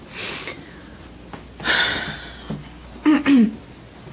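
A person's breath and voice sounds: a faint breath, then a louder breathy exhale about two seconds in, followed by two short voice sounds that fall in pitch. A sharp click comes near the end.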